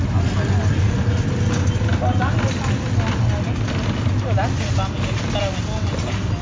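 Steady low hum of outdoor urban background, with faint, distant talking over it.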